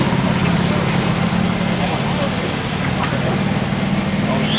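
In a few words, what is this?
tractor engine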